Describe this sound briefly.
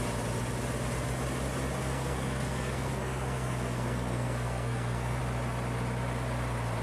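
Iseki crawler tractor's diesel engine running steadily under load as it pulls a rotary tiller through a wet rice paddy.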